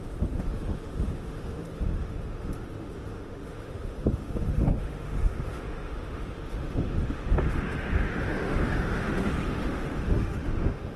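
Wind buffeting the action camera's microphone while riding a bike, a steady low rumble broken by short thumps. A rushing hiss swells about two-thirds of the way through.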